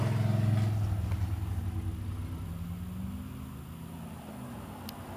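A motor vehicle's engine running with a steady hum, loudest at first and fading away over the next few seconds.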